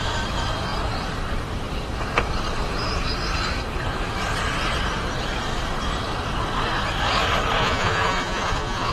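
Electric 1/8-scale RC truggies running on a dirt track out of sight, heard as a faint, steady mix of motor and tyre noise, with a single sharp click about two and a half seconds in.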